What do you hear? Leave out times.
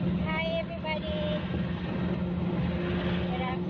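Steady drone of a vehicle engine and road noise.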